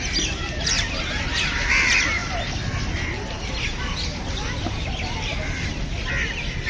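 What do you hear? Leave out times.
Birds chirping and calling, many short scattered calls over a low steady rumble.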